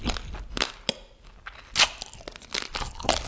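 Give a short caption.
Raw rice grains crunched and chewed close to the microphone: a fast, dense crackle of dry grains breaking between the teeth that goes on without a break.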